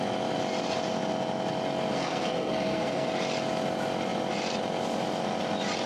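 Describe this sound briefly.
Drive motor of a Jianxing 670B stainless-steel retractable folding gate running with a steady hum as the gate extends.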